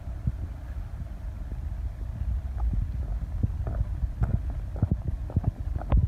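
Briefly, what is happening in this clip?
Footsteps on a dirt trail heard through a hand-held camera carried while walking: dense, irregular low thuds and knocks of steps and handling.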